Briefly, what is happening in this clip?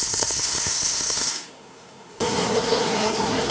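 MIG welding steel: two runs of steady arc crackle and hiss.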